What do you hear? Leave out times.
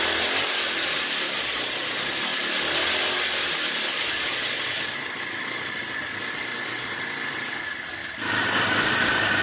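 Small 49cc four-stroke bicycle engine running and being revved with the twist throttle, swelling up and back down several times.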